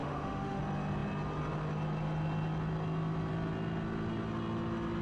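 BMW E46 325ti Compact's 2.5-litre straight-six race engine running hard down a straight, heard from inside the cabin. It holds a steady note that steps up a little in pitch about one and a half seconds in.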